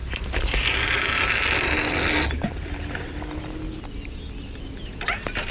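A spinning rod being cast with a baited feeder: a sharp click, then line hissing off the reel spool for about two seconds. It goes quieter after that, with a few faint clicks near the end.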